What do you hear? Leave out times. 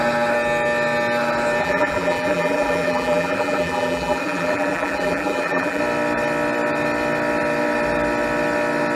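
Steady electrical hum of workbench equipment, made of several held tones at an even level.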